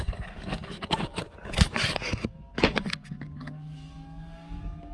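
A series of sharp clicks and knocks from switches and controls being handled. Then, a little over three seconds in, an electric motor starts with a low hum and a whine that slowly rises in pitch: the 1964 Ford Galaxie's windscreen wiper motor being switched on.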